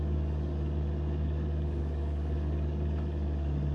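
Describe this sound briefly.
Mini excavator engine running steadily, its note shifting slightly a few times.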